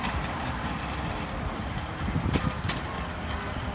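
Loaded shopping cart rolling over parking-lot asphalt, its wheels and wire basket rattling steadily, with a few sharper clatters between two and a half and three seconds in.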